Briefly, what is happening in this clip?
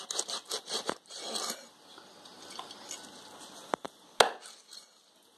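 Kitchen knife cutting into a flathead fish on a cutting board.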